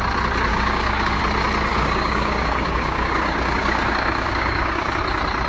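Garbage truck engine running steadily with a low rumble.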